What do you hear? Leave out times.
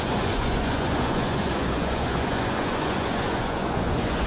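Surf washing onto a beach, with wind buffeting the microphone.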